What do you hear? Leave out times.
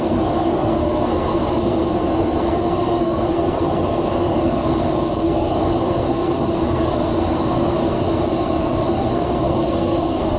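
Steady cockpit noise of a NASA ER-2 high-altitude aircraft in cruise, from its single General Electric F118 turbofan engine and the airflow. It is a constant loud rumble with a steady hum in it and no change throughout.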